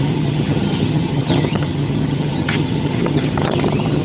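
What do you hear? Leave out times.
Outdoor ambience: a steady low rumble with faint high insect and bird chirps, and a few sharp clicks.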